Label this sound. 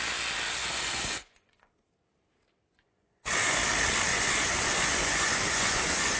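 power ratchet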